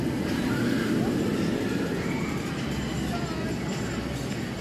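Indistinct voices of a crowd over a steady low rumble.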